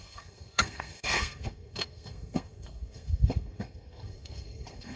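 A fork and serving utensil clicking and scraping against an enamel tray while tossing a large heap of instant noodles, with noodles rustling and cabbage leaves set down; irregular short clicks a second or so apart.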